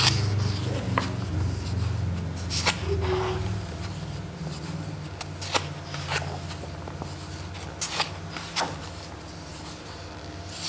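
Pages of a large art book being turned by hand: a series of short paper rustles and flaps, about a dozen, the loudest near the end. A low hum fades away during the first half.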